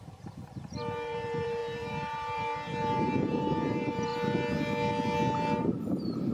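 WDP4D diesel locomotive sounding its horn in one long chord-like blast of about five seconds, starting about a second in and cutting off sharply. The approaching train's rumble of engine and wheels on rails grows louder underneath.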